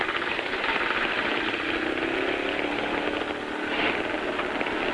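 Off-road vehicle engine running loud and steady, its pitch easing slightly down about halfway through.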